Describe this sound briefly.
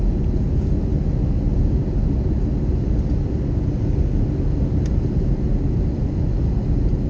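Steady cabin noise of an Airbus A321neo on approach, heard inside the cabin: a low rumble of airflow and its Pratt & Whitney PW1100G geared turbofan engines.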